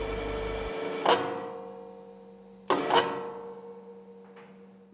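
Turning gear of a large two-stroke marine diesel engine rotating the toothed flywheel: a steady mechanical hum cuts out about a second in. Then come a metallic clank and two more close together about three seconds in, each ringing out and fading.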